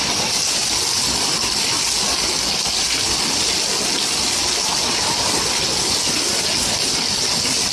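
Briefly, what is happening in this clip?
Heavy, steady downpour of rain on a lawn and concrete patio, with runoff pouring off the edge of the patio roof.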